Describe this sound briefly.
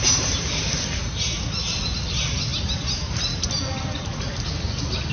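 Outdoor ambience: a thin, steady high-pitched insect drone over a low rumble.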